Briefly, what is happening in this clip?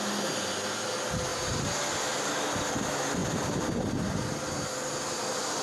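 Hoover NanoLite 12-amp bagless upright vacuum cleaner switching on and running steadily as it is pushed back and forth over carpet to pull sand out, with a few low thumps as it is moved.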